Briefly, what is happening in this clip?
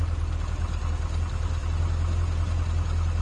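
1977 Corvette's L82 small-block V8 idling steadily, heard with the hood open.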